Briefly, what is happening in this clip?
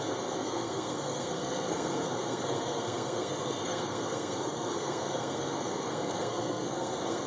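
Single-engine propeller airplane's engine and propeller droning steadily, heard inside the cockpit.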